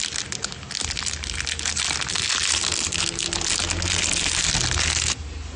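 Clear plastic wrapping around a roll of stickers crinkling and crackling as it is handled, with many sharp crackles; it stops abruptly about five seconds in.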